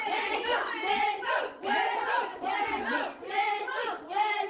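A group of children cheering in a rhythmic chant, with overlapping voices rising and falling about twice a second.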